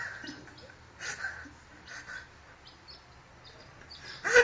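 Kitten tussling with a plush toy on a tile floor: scattered short scuffling and scratchy noises, with one louder brief sound near the end.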